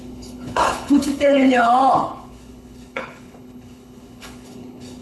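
A ceramic bowl set down on a stone countertop, giving a few sharp clinks about a second in, then a single lighter knock about three seconds in.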